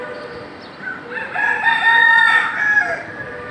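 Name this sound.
rooster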